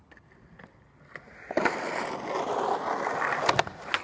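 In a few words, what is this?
skateboard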